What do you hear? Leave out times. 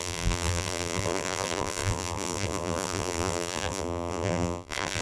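Rustling, rubbing and clicking of gloved hands working inside a desktop PC case: old thermal paste is wiped off the CPU with a tissue and the cooler fan is refitted, much of it in sped-up footage with abrupt cuts.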